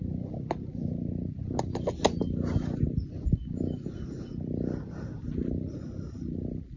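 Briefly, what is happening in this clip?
Kitten purring close to the microphone, a low rumble that swells and fades with each breath, with a few sharp clicks and rustles from fur and hands against the phone.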